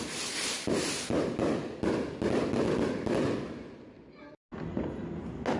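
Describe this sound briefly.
Skyrocket fireworks (kwitis) going off: a rapid run of sharp pops and bangs.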